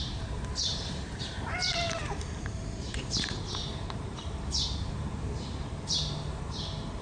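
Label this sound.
cat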